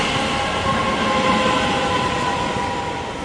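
DART electric commuter train passing alongside, a steady rolling rumble that fades slowly.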